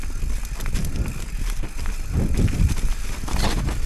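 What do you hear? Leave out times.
Mountain bike riding down a rough trail: tyres rumbling over the ground.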